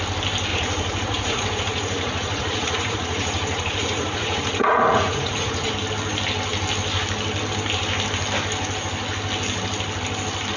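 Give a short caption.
Sliced onions sizzling steadily in hot oil in a wok, with two sharp knocks, a louder one later on.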